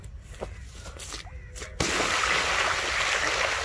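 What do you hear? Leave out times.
Footsteps on grass and a sharp knock from the swinging metal bucket.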